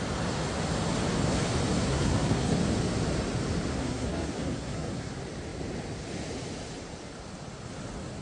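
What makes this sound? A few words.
ocean waves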